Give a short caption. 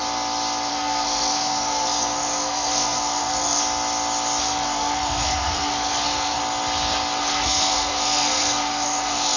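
Pressure washer running and spraying water onto wet fabric and concrete: a steady motor whine over a hiss of water.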